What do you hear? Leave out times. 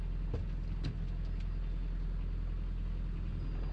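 Small fishing boat's engine running steadily with a low hum.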